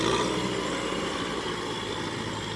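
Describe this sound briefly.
Kubota M6040SU tractor's four-cylinder diesel engine working hard as the tractor churns through deep mud.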